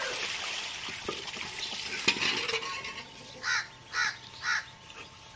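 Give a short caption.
Newly hatched ducklings peeping and an adult duck calling.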